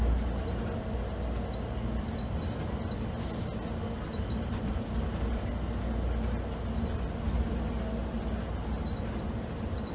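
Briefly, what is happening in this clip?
Cabin noise of the Houston Skyway's rubber-tyred automated people mover running along its concrete guideway: a steady low rumble with an even electric hum.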